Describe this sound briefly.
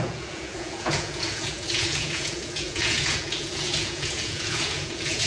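Water spraying from a handheld shower head onto hair over a bathtub, rinsing out a hair treatment with warm water.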